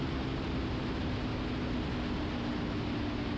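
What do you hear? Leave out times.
Can-Am Renegade 1000R's Rotax V-twin, with a Two Brothers dual exhaust and an ECU remap, running at high revs at speed, with heavy wind rush on the microphone.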